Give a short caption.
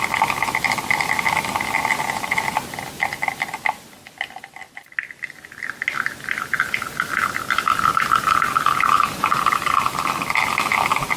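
Espresso shot pouring from a La Marzocco Linea Mini's bottomless portafilter into a cup, a crackly, fizzy trickle and spatter.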